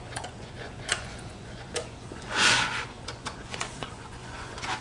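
Small plastic and wooden model parts being handled and fitted by hand: scattered light clicks and taps, with one short, louder rustle about halfway through.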